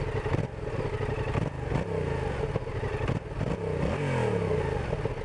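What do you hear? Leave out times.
Yamaha XSR 700's parallel-twin engine idling through its stock exhaust.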